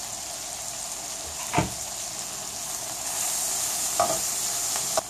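Bacon, red pepper and spring onion frying in a pan, a steady sizzle that swells in the middle and drops abruptly about five seconds in. A few sharp knocks of a knife chopping basil on a plastic cutting board.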